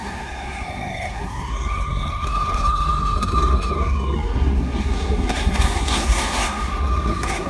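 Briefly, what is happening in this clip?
Siren wailing.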